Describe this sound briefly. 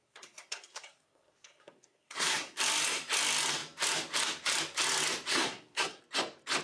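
Cordless drill driving a socket on a swivel joint to back out engine-mount bolts. A few light clicks.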